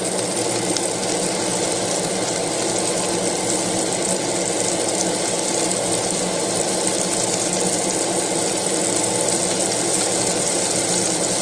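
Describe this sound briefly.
Prawns frying in hot oil in a wok: a steady sizzle over a constant hum, with no change in level.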